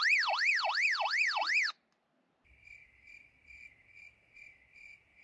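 Handheld two-way radio sounding a loud warbling call tone, sweeping up and down about three times a second for under two seconds. It is followed by a fainter high tone pulsing about twice a second.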